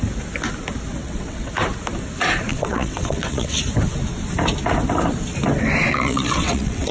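A 5-week-old kitten's claws scratching and catching on sofa upholstery and a blanket as it scampers and paws. The sound is faint: irregular small clicks and scuffs, busiest in the middle.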